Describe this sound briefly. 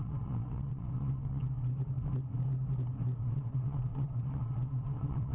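Strong wind buffeting the microphone of a camera carried by a cyclist racing in 40+ mph winds: a loud, steady low rumble. A few faint clicks sound through it.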